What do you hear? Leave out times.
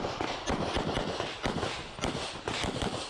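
Semi-automatic pistol firing a long rapid string of shots, many in quick pairs, with brief gaps between groups as the shooter moves between targets.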